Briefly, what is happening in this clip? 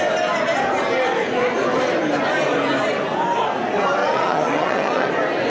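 Chatter of many people talking at once: a church congregation standing and mingling, many overlapping conversations and no single voice leading.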